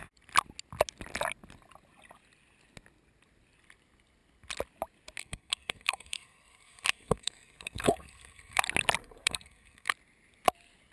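Seawater sloshing and splashing around a waterproof camera held at the surface of shallow surf, with irregular sharp pops and splashes as it dips in and out of the water.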